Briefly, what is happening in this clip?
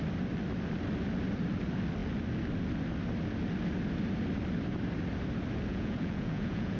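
Motorcycle riding at highway speed, heard as a steady rush of wind and road noise on a GoPro mounted low beside the front wheel, with the engine's running buried in the low rumble.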